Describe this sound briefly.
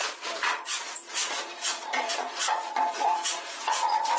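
Steel hand trowel scraping and tapping on wet cement mortar while a floor bed is spread and levelled. It makes a rapid, irregular run of metallic scrapes and clinks.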